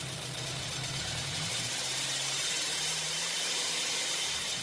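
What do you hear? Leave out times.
Ariel Square Four four-cylinder motorcycle engine idling steadily with its valve gear uncovered, the exposed rockers and springs adding mechanical clatter.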